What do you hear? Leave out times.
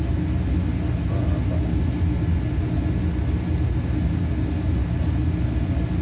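Steady low rumble and hum of running machinery, unchanging in level and pitch.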